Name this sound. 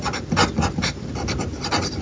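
pen writing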